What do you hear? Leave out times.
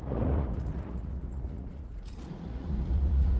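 Storm seas over a crab boat's deck.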